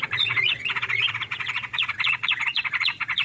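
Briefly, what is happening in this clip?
Several bulbuls chattering together in a dense, continuous stream of quick overlapping chirps.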